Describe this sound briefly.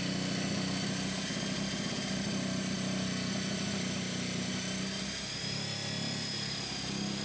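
A few faint clicks.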